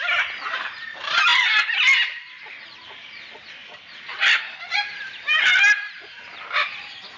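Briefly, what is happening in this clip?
Birds on a breeding farm calling in short squawks and clucks.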